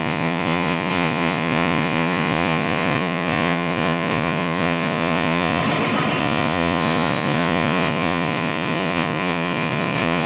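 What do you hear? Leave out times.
Yanmar diesel generator engine running steadily, a loud, even engine sound that holds without change.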